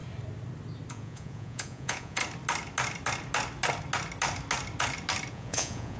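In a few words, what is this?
pliers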